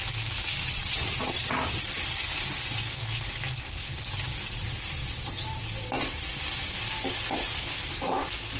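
Chopped onions sizzling in hot oil in a metal kadai, a steady hiss that is loudest at the start as the onions go in. A metal ladle knocks and scrapes against the pan a few times as they are stirred.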